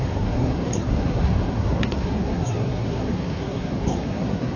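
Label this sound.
bird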